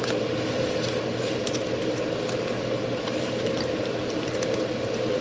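Steady low room hum, with a few faint clicks and a sharper click near the end.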